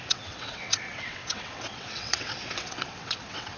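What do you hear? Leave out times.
Close-miked eating sounds: a person chewing and crunching crispy cooked quail, giving many sharp, irregular crackles and smacks.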